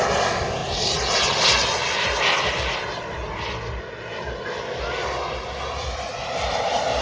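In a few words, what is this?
model jet turbine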